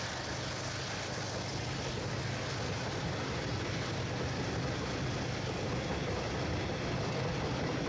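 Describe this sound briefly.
Freight train wagons rolling past close by: a steady, loud rumble of wheels on the rails.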